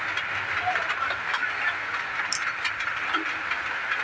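A steady background hiss, with a few faint clicks as a small Phillips screwdriver works the screw terminal of a motor speed controller board.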